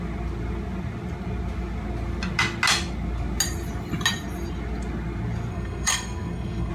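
A spoon clinking against a bowl during eating: about five sharp clinks between three and six seconds in, the loudest pair close together near the start. A low steady hum runs underneath.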